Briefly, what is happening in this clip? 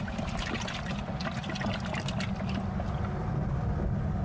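Aerator air hose bubbling in a bucket of live shrimp.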